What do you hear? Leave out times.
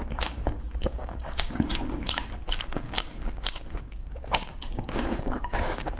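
Close-miked chewing and mouth sounds of someone eating rice, mixed with quick irregular clicks of wooden chopsticks against a ceramic bowl.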